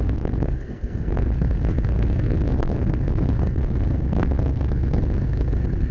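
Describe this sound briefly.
Kawasaki Vulcan Nomad's V-twin engine running while riding at road speed in traffic, with heavy wind rumble on the microphone.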